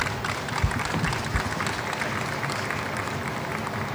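Audience applauding, the clapping tapering off toward the end.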